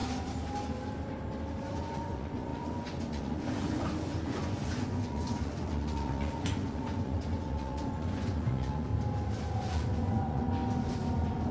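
Inside a Forchbahn metre-gauge electric train running on street track: steady low rumble of the wheels on the rails, electric traction motors whining with a pitch that rises and then falls, and scattered clicks and knocks from the running gear.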